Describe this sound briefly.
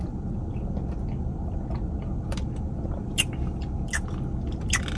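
A person chewing and biting into buffalo chicken mac fries, with scattered soft crunches and mouth clicks at irregular intervals over a steady low hum.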